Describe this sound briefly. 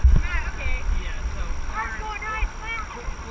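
River water rushing around an inflatable raft.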